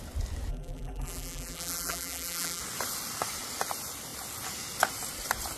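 Chicken and biryani masala frying, a steady sizzle that swells about one and a half seconds in, with scattered sharp pops and ticks.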